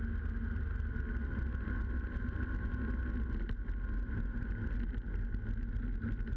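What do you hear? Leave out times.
Snowmobile running steadily at trail speed, heard from on board the machine: a continuous heavy low engine and track rumble with a steady higher drone, and no pauses.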